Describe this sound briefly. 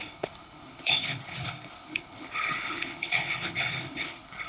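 Serrated knife cutting through a crisp-crusted handvo and scraping and clinking against a plate.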